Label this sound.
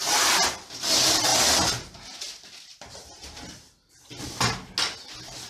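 cardboard box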